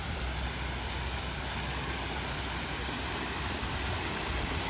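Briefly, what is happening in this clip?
Large tiered fountain with water splashing and cascading steadily down its stepped basin, with a low rumble underneath.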